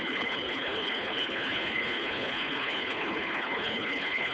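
Union Pacific double-stack container freight train's well cars rolling past close by, a loud steady rumble of wheels on rail with a steady high-pitched wheel squeal over it.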